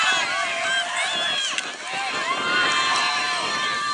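Sideline spectators shouting and cheering during open rugby play, several voices overlapping. One long drawn-out yell starts about halfway through and is held.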